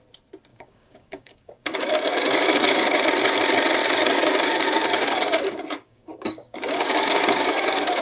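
Bernina sewing machine stitching a seam through layered bag fabric in two steady runs of a few seconds each. It stops just before the first run and briefly between the two runs, and stops again near the end.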